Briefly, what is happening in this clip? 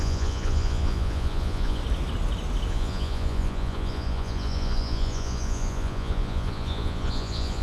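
Woodland ambience: a steady low rumble with songbirds chirping and calling on and off above it.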